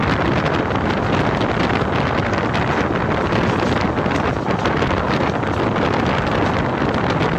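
Wind rushing over the microphone from outside a passenger train running at speed, mixed with the train's steady running noise. The rush stays loud and even throughout.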